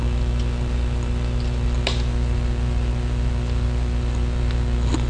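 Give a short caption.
Steady low electrical hum from the recording setup, with a few sharp clicks.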